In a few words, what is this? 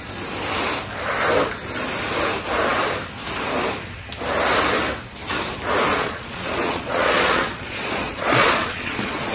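carpet rake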